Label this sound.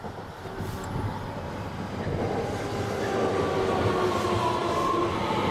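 electric train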